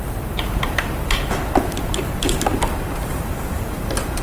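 Irregular light clicks and taps of a Phillips screwdriver and screws as a monitor stand's mounting plate is screwed down to the four holes on the back of the monitor.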